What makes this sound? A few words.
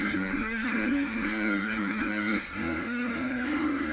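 dirt bike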